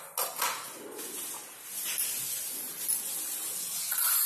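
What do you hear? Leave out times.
Small toy alphabet blocks knocking and clicking against each other as a toddler stacks them into a tower, in scattered short taps. A brief hiss-like rustle.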